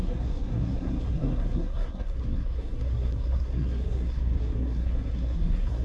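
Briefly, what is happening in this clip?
Bulldozer's diesel engine running steadily, heard from inside the cab as a low, even drone.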